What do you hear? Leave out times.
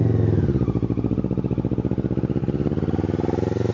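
Kawasaki Ninja 650R parallel-twin with an Arrow aftermarket exhaust, coming in suddenly and loud, with a short rev.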